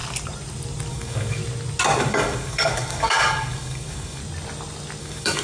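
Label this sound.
spoon stirring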